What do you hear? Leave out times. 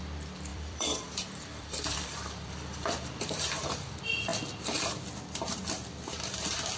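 Steel spoon scraping and knocking against a steel bowl as a little milk is stirred into thick semolina cake batter, with irregular sharp clinks.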